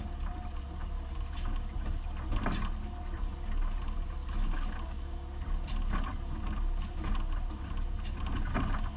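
Mini excavator's diesel engine running steadily under digging load, heard from inside the cab as a strong low drone with a steady hum above it. Sharp knocks and scrapes come now and then as the bucket digs into soil and stump roots.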